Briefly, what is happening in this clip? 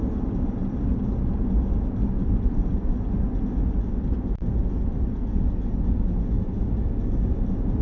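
Steady low rumble of a car driving at highway speed, heard from inside the car: tyre and road noise mixed with the engine, with no sharp events.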